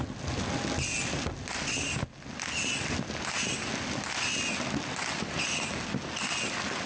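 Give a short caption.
Firecrackers and fireworks going off all over the city in a dense, continuous crackle of pops and bangs.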